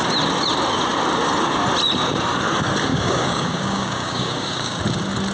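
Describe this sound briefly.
Bicycle rolling over cobblestones.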